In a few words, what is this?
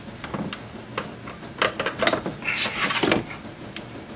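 wire connector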